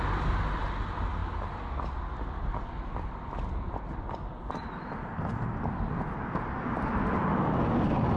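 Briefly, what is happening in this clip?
Road traffic passing close by, several cars in turn, each swelling and fading away.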